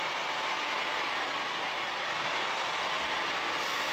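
Steady, even background hiss of room noise, with no change through the pause.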